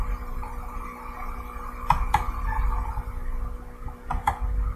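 Computer mouse clicks: two quick pairs of faint clicks, about two seconds apart, over a faint steady hum.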